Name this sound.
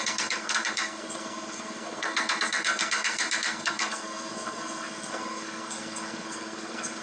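hammer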